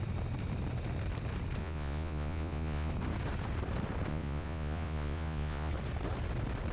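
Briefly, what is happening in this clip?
Motorcycle riding along at a steady pace: a constant low engine drone mixed with an even rush of wind and road noise.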